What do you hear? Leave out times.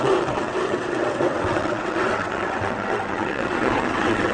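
1938 prewar Lionel 249E O gauge 2-4-2 toy steam locomotive running on three-rail track: a steady whir of its electric motor and gears with wheel rattle on the rails.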